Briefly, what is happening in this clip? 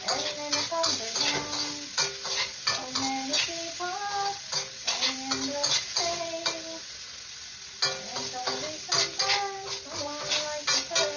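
Sausage pieces frying in oil in a pan on a gas burner, sizzling steadily, while a spoon stirs them and clicks and scrapes against the pan again and again.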